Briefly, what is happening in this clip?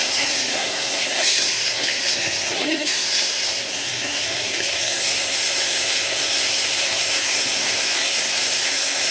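Band sawmill headrig running.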